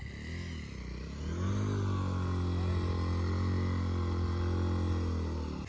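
Motorcycle engine revving while the bike is ridden through shallow river water: the pitch climbs about one and a half seconds in and is then held high and steady. Near the end the sound changes abruptly to another steady engine note.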